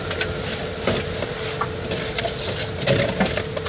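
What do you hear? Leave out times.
Short knocks and clatters of things being handled and wiped on a truck dashboard, a handful of them spread out, over a steady hum.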